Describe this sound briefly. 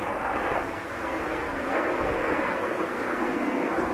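Jet engines of a Boeing 767 airliner running on the runway, heard from across the airfield as a steady, rushing roar that swells and fades a little.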